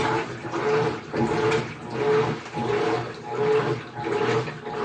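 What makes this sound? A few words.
washing machine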